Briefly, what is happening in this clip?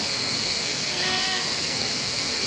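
Goats bleating.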